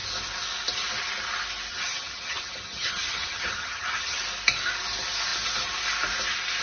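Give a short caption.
Fresh rice noodles sizzling in a hot wok while a metal spatula stirs and scrapes them, with a few sharp clicks of the spatula against the pan.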